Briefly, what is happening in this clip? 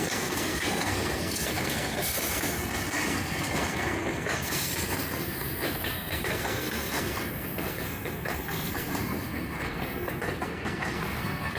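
A train's railroad cars rolling past, wheels clicking steadily over the rail joints with a continuous rumble.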